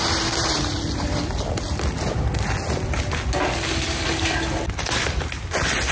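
Dry leaves and twigs rustling as they are gathered by hand, then sticks dropped onto a small wood fire in a metal fire bowl, with scattered sharp snaps and crackles.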